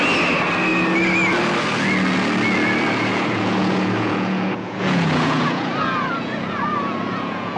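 Film car-chase sound: cars speeding with engines running hard under a constant roar, and repeated wavering tyre squeals.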